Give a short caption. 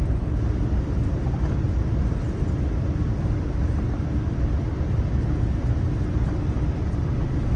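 Boeing 787-9 airliner heard from on board: a steady, deep rumble of engines and airflow with a faint hum.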